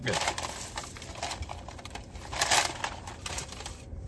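Fast-food paper bag and wrapper rustling and crackling as it is searched through by hand, with a louder rustle about three-quarters of the way in.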